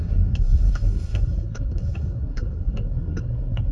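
A NIO car's indicator ticking evenly, about two to three ticks a second, heard inside the cabin over a low steady rumble of the slowly moving car.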